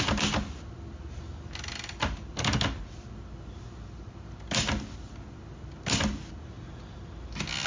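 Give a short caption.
1947 Royal Quiet De Luxe manual typewriter being typed on, its typebars striking a soft rubber platen.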